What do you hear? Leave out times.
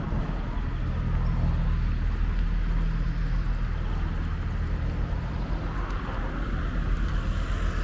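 Road traffic passing close by.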